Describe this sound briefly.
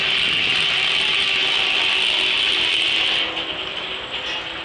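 Circular sawmill with a 52-inch blade, belt-driven by a John Deere tractor, sawing a walnut log.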